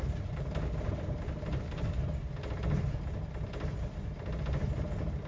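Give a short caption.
Ford Cortina engine heard from inside the cabin.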